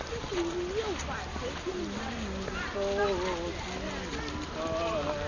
beijing, temple of heaven, parkeingang
beijing cityscape - park entree temple of heaven, afternoon
international city scapes - social ambiences and topographic field recordings